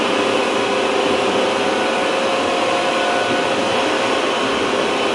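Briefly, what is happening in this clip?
Large gantry machine tool's cutting head machining the surface of a big steel workpiece, with coolant mist spraying.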